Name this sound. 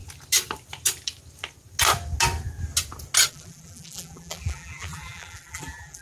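ladle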